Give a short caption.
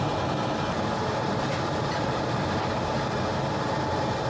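Steady whirring background noise, like a running fan.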